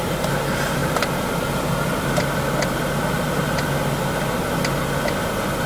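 2011 Ford Focus SE's four-cylinder engine idling steadily, heard from inside the cabin, with a few faint light clicks at irregular moments.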